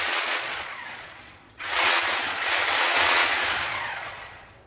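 Electric angle grinder switched on in two short runs, the second starting about two seconds in. Each run starts abruptly as a loud, hissing rush and then dies away over a second or two.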